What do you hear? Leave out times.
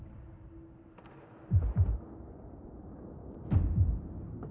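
Skateboards on smooth concrete flatground.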